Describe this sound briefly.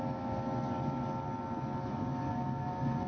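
JR East 115 series EMU running under power, its MT54 traction motors whining in several steady tones over a low running rumble, with short clicks from the wheels on the rails. The whine is the motors working to climb a grade.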